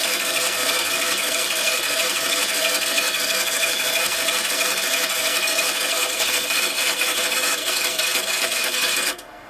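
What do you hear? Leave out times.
Automatic antenna tuner of an ICOM IC-7200 ham station working through a tuning cycle on 160 meters.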